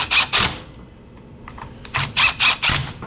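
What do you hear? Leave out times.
Screwdriver tightening the saw's housing screws.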